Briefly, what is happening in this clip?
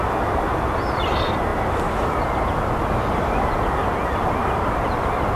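Steady outdoor background noise.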